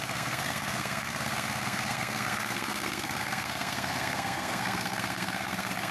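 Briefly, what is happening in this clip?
Ursus C-330M and Vladimirets T-25 tractors' two-cylinder diesel engines running steadily under load while pulling ploughs.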